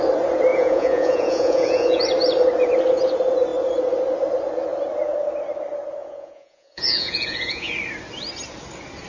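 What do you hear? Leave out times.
Small birds chirping and singing in short scattered phrases.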